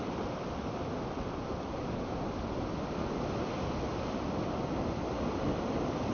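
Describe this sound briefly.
Ocean surf washing against the rocks below, a steady rush, mixed with wind on the microphone.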